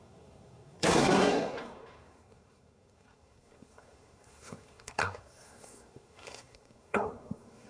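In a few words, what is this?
shotgun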